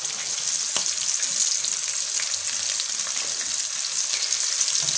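Flour-dusted shrimp deep-frying in hot oil in a pan: a steady sizzle with fine crackling, and one sharper pop about a second in.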